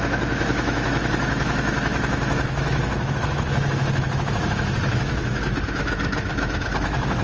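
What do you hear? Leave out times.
Engine of an Argo-based replica tank running as the tank drives out on rubber tracks.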